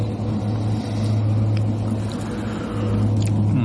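A steady low hum, with a couple of faint short clicks and a brief low voiced murmur near the end.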